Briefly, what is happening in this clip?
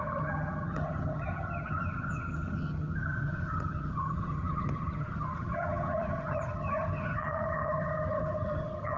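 A pack of deer hounds baying on a chase, several dogs giving long, overlapping howls and bawls over a steady low rumble.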